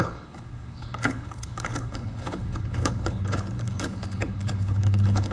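Flathead screwdriver turning the screw of the metal hose clamp on a rubber air intake tube, loosening it in a run of quick, irregular light clicks.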